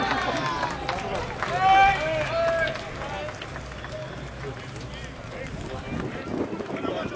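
Voices calling out across a ballfield, loudest about one and a half seconds in, then a low murmur of voices.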